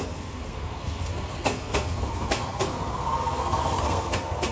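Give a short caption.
381 series limited express electric train in Super Yakumo livery running past close by.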